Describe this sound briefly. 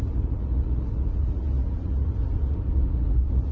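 Steady low rumble of engine and tyre noise heard from inside a car's cabin while driving along a wet multi-lane highway, with a light hiss from the tyres on the wet road.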